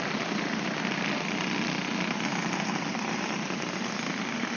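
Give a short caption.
Racing kart engines running steadily on the track, a dense mechanical drone.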